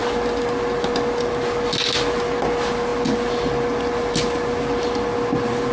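K'nex plastic rods and connectors clicking and knocking as the model is handled and its parts moved: scattered single clicks, the loudest cluster about two seconds in and a quick run of clicks near the end. A faint steady hum lies underneath.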